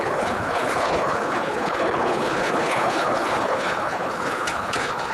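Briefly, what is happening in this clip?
Skateboard wheels rolling on concrete and asphalt, with sharp clacks of the board popping and landing scattered through.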